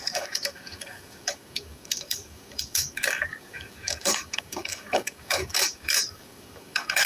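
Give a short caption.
A small toy train wagon being taken apart by hand: plastic chassis pieces and wheelsets click, snap and clatter on a tabletop in irregular clicks.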